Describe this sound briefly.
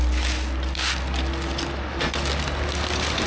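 Cardboard box and packaging being torn open and handled, with repeated crackling and snapping, over a steady low rumble of wind on the microphone.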